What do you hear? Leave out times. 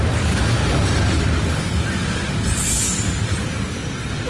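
A train rolling past and away along the rails, its wheel rumble slowly fading. Brief high-pitched wheel squeals come and go several times.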